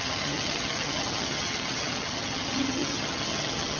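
Steady sizzle of shallots, tomato and vegetables frying in oil in a clay pot.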